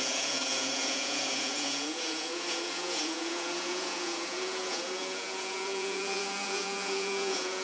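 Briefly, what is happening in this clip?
Electric mixer grinder running, grinding soaked chana dal into a paste.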